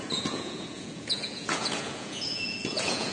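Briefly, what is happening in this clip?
Badminton doubles rally.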